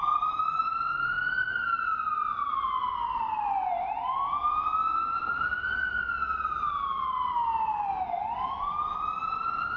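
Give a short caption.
Ambulance siren in a slow wail.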